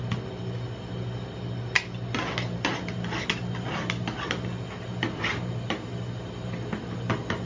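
Two steel spatulas chopping and scraping ice cream mixed with crushed Pringles on a metal cold plate: irregular clicks and scrapes of the blades on the plate, sparse at first and much busier from about two seconds in, over a steady low hum.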